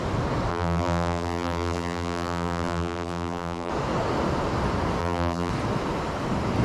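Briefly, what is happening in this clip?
Steady wind rushing over the microphone with the wash of sea waves behind it.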